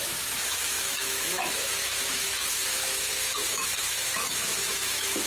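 Pieces of meat sizzling steadily on a tabletop grill pan, with a few light clicks of chopsticks against the pan and dishes.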